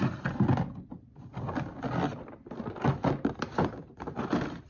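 A red plastic storage box and its lid being handled and rummaged through: several bursts of clattering with sharp plastic knocks and clicks.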